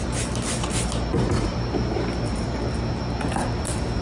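Orchid stems being handled in a box of paper packing shred: light rustling and handling noise, with a sharp click about a second in and a few smaller clicks later.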